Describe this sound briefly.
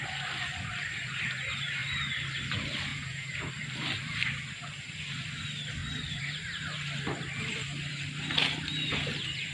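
Many small birds chirping and twittering, short quick calls overlapping throughout, over a faint steady low hum.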